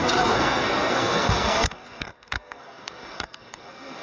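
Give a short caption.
Sea swell sloshing around a kayak and washing against coastal rocks.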